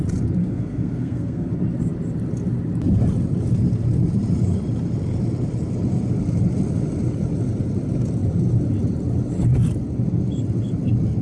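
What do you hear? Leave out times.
Road and engine noise inside a moving taxi: a steady low rumble of tyres and drivetrain heard from the cabin.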